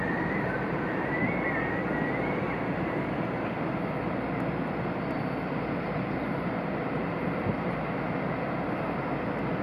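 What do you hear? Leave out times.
Steady rumble and hiss of a large cruise ship's machinery as it slowly moves off.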